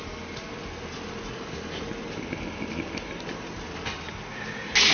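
Vehicle engine idling steadily with a low, even hum. A brief sharp noise cuts in near the end.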